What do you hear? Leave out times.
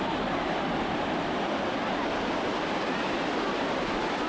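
Ocean surf washing steadily onto the beach, with faint voices of people on the beach mixed in.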